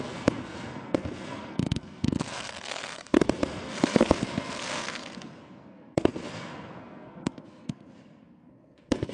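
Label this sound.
fireworks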